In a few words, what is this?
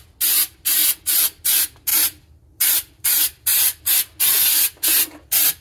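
aerosol can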